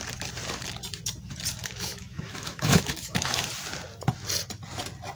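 A cardboard shipping box being cut open with a blade: packing tape tearing and cardboard rustling and scraping, with irregular crackles and a louder rip about halfway through.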